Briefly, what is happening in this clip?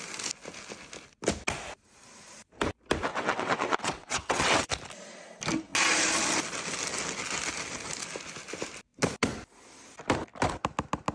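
A run of kitchen restocking sounds: liquid poured into a plastic juice bottle, small hard round pieces poured from a bag into a clear plastic canister with a dense rattle, and sharp clicks from plastic container lids.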